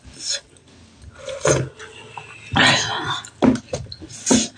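People eating dumplings with spoons: quiet chewing and scattered spoon clinks on plates and a steel bowl, with a short breathy vocal sound about three seconds in.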